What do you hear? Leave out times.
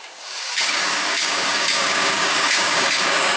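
Light clinks and knocks of cookware being handled.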